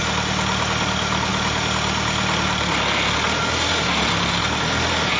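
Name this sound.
backhoe loader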